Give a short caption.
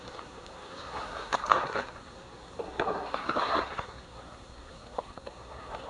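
Intermittent water splashing on a pond surface as a fishing lure is worked back across it.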